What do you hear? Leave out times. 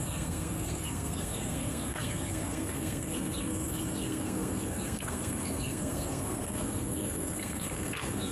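Outdoor field ambience.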